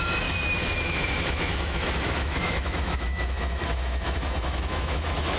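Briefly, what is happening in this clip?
Norfolk Southern freight train passing close by.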